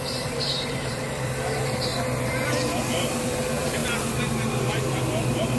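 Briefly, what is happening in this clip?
A turbocharged Honda Prelude engine idling steadily.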